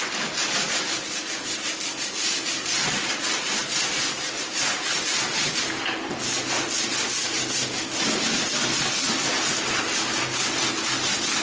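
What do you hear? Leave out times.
Table saw sounds.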